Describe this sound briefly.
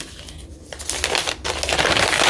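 A small paper gift bag being crinkled and opened by hand: scattered rustling and crackling.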